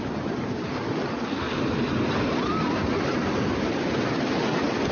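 Surf washing onto a sandy beach, a steady rushing noise, with wind buffeting the microphone. A short faint pitched call about halfway through.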